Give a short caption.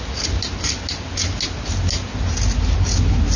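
Scissors snipping through the frayed ends of a doll's hair, cutting straight across: a run of faint, quick snips.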